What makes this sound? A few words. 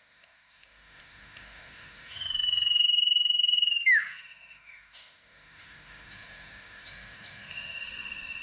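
songbird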